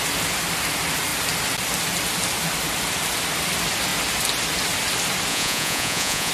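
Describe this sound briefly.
Heavy rain pouring down onto wet asphalt, a steady, even hiss of countless drops splashing on the pavement with no let-up.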